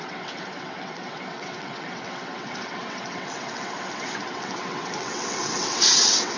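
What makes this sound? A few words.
diesel locomotive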